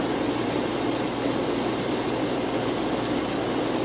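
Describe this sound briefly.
Garden hose pouring water into the open strainer pot of a pool pump: a steady splashing gush as the pot fills, refilling it so the pump can catch prime. A low steady hum runs underneath.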